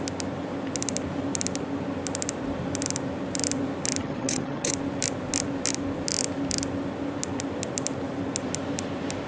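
Rotary volume knob on an RK Royal Kludge S98 mechanical keyboard turned by hand, its detents giving many small sharp clicks in quick, uneven runs, over a steady hiss and low hum.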